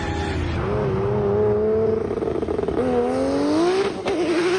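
Turbocharged 2JZ inline-six in a BMW E30 accelerating hard. The engine note climbs steadily, drops sharply at a gear change about three seconds in and climbs again. There is one sharp crack about four seconds in, and the pitch wavers near the end.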